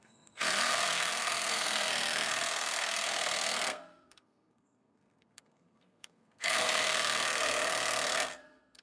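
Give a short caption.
Impact wrench hammering in four bursts.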